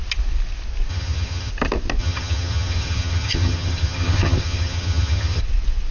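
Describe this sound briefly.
Kayak at sea: a steady low rumble with four or five scattered knocks and clicks.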